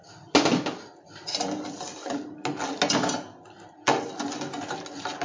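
Steel spoon clinking against a stainless steel saucepan and stirring sugar syrup: a sharp clink about half a second in and another near the end, with scraping of the spoon in the pan between them.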